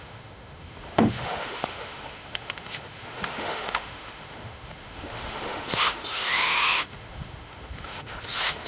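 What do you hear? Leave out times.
Power drill run in bursts.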